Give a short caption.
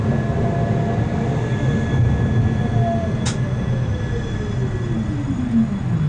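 Siemens Avenio tram's electric drive whining up in pitch as it pulls away, running at speed with the wheels rumbling on the rails.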